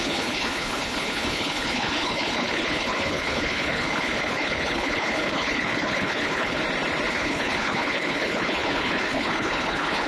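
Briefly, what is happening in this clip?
Large log band saw running steadily and cutting lengthwise through a teak slab: a dense, even machine noise with a faint high whine.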